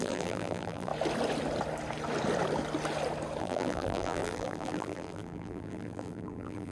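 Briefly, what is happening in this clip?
Stream water rushing and rippling, rising and falling unevenly, mixed with handling noise from a spinning rod and reel.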